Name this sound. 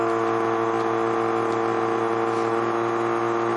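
vacuum sealer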